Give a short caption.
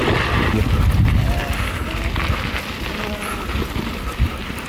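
Wind buffeting the microphone outdoors, a low rumble that rises and falls in gusts.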